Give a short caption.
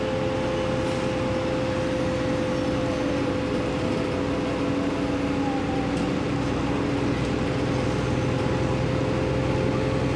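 Inside a bus driving along a highway: steady engine drone and road noise, with a few held tones that shift slowly in pitch.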